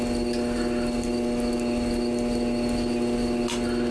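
Electric pottery wheel's motor humming steadily as the wheel turns slowly, with one light click near the end.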